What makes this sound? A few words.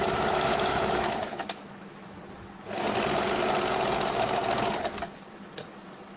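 sewing machine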